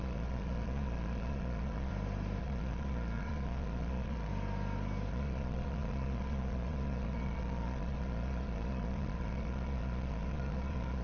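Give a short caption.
Kubota BX25D sub-compact tractor's three-cylinder diesel engine running steadily, heard from the operator's seat, as it pushes snow with a loader-mounted plow.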